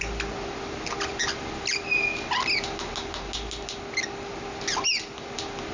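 Blue-headed pionus parrot making scattered sharp clicks and short high squeaky chirps, with one louder squeak falling in pitch about five seconds in.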